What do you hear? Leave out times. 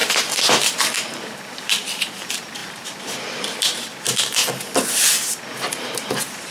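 Handling noises on a wooden workbench: the paper backing of double-sided tape rustling and crinkling as it is peeled and handled, among scattered clicks and taps.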